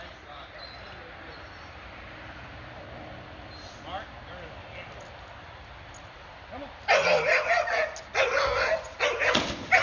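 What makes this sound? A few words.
dog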